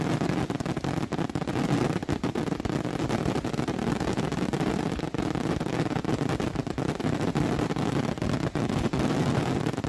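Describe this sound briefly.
Daytime fireworks barrage, its bangs and crackle running together into a loud, continuous rumble with no real pause.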